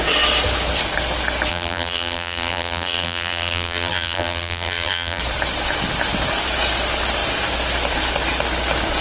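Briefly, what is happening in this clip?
Wok cooking over a high-flame gas wok burner: the burner's steady hiss with food sizzling in the wok.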